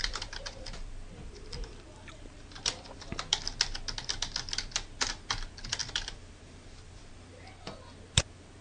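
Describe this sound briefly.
Typing on a computer keyboard.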